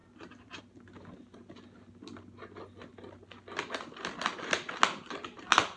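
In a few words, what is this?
scissors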